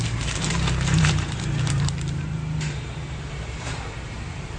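Shredded mozzarella sprinkled by hand onto a baking tray: a scatter of light crackling ticks, densest in the first three seconds, over a steady low hum that drops away about three seconds in.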